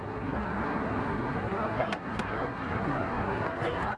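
Steady road traffic noise that builds slightly at first, with faint voices and a couple of sharp clicks in the middle.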